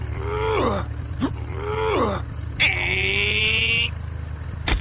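Steady low tractor engine rumble under a toy tractor's chain tow, with two voice-like cries falling in pitch in the first half and a longer held cry about three seconds in. A sharp knock near the end.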